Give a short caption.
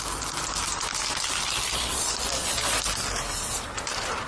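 Aerosol spray paint can hissing in many short, uneven blasts as it is sprayed onto a wall.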